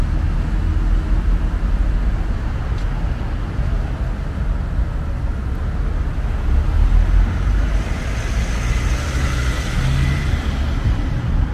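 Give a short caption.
Road traffic.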